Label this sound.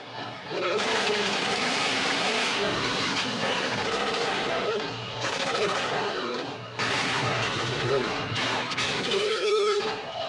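radio signal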